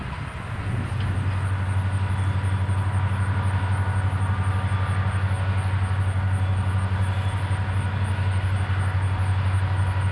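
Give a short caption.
Distant freight train.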